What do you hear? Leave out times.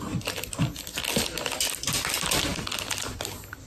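Plastic ice-cream lolly wrapper crinkling and crackling as it is handled and torn open.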